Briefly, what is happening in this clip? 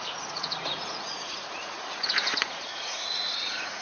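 Outdoor ambience: small birds chirping and twittering over a steady background hiss, with a few sharp clicks scattered through.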